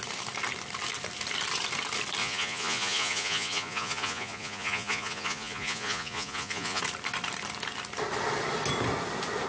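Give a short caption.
Tofu frying in oil in a nonstick pan, the sizzle building steadily.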